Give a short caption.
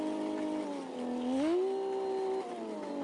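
The bus's engine runs as the bus is driven slowly. Its pitch sinks gradually.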